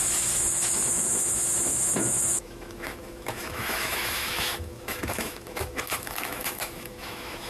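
A steady high-pitched insect chorus, which cuts off abruptly about two and a half seconds in. Then the crinkling and light clicks of a plastic-wrapped foam shipping box being turned over and handled.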